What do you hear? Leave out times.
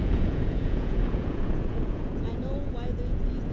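Wind rushing steadily over an action camera's microphone in flight under a tandem paraglider, loud and low.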